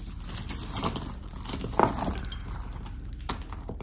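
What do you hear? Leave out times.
Costume jewelry being handled.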